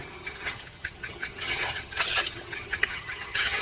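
A stir stick mixing magenta-tinted epoxy resin in a paper cup: faint scraping and light taps against the cup wall, a little louder in the second half.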